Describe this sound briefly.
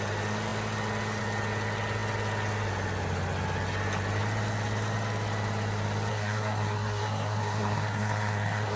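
SAME Titan 145 tractor's diesel engine running steadily while pulling a homemade aerator through the ground, with a steady whine above the engine hum.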